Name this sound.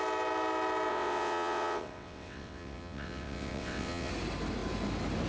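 freight train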